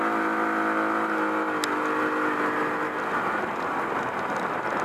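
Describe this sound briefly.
Engine of a side-by-side off-road vehicle (UTV) running while it drives over sand.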